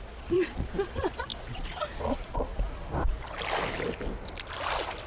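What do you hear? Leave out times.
River water lapping and splashing around rubber inner tubes as people float and paddle by hand.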